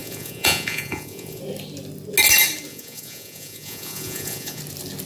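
Metal spoon knocking and scraping against a glass jar of marinade: a sharp clink a little after the start, a fainter tap, then a louder clatter about two and a half seconds in.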